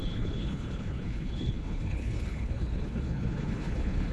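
Steady road and engine rumble heard from inside a moving vehicle, with a faint high-pitched whine that comes and goes in the first couple of seconds.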